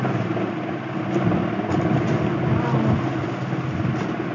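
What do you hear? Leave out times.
A cardboard toy box handled and opened, with scattered knocks and clicks over a steady background hum.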